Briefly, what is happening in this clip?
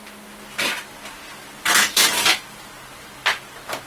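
Old linoleum being torn and scraped up off a travel trailer floor: three clusters of crackling, scraping bursts, with scattered clicks and knocks between them.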